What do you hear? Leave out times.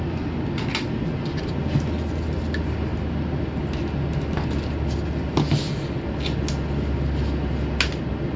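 A handful of sharp, scattered clicks and light knocks of small hard objects being handled on a workbench, over a steady low hum.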